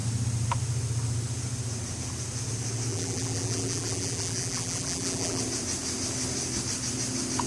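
Forest insect chorus: a high, rapidly pulsing buzz that swells and stays loud, over a steady low hum. Two brief faint chirps come about half a second in and near the end.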